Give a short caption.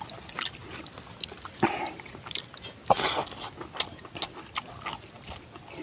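Close-up eating of rice and spicy pork belly by hand: chewing with many short, wet mouth clicks and smacks throughout.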